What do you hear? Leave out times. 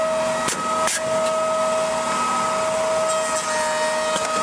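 Maggi 3/50 edgebander running as it edges a panel with thick PVC banding: a steady motor whine over a hiss from the trimming cutters.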